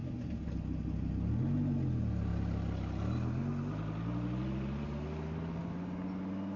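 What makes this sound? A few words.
car engine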